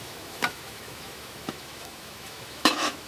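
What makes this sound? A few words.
wok frying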